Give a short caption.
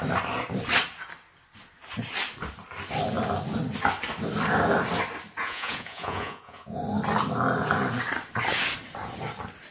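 An American Staffordshire Terrier and a wolf-type dog play-fighting.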